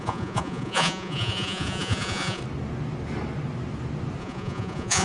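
A cordless power tool spins briefly, backing out a valve body bolt, with a wavering whir lasting about a second. A sharp click comes before it and another near the end.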